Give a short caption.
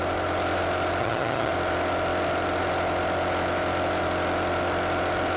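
RPS Hawk 250's single-cylinder engine, with a de-catted CRF230 exhaust, running steadily at cruising speed, picked up by a handlebar-mounted camera's own microphone.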